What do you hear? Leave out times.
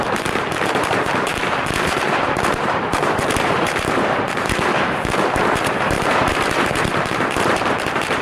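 A Lesli XXL Celebration Cracker firecracker chain going off.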